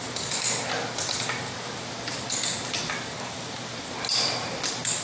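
Scattered small metallic clicks and clinks of wrenches on a Ford Model T engine's adjustable valve lifters as the lifter adjusting screws are turned to set valve clearance, with one sharper clink a little before four and a half seconds in.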